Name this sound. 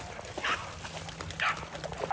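dog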